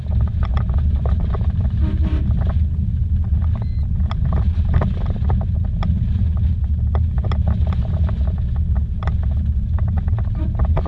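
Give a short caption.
Vehicle driving fast on a bumpy dirt road, heard from inside the cabin: a loud, steady low rumble from the tyres and running gear, with frequent knocks and rattles as it jolts over the ruts.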